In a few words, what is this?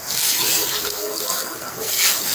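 rustling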